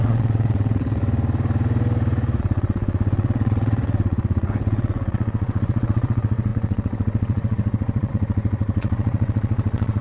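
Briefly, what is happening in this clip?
Yamaha Kodiak 700 ATV's four-stroke engine running under way.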